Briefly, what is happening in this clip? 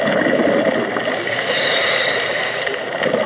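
Underwater sound of a scuba diver breathing through a regulator.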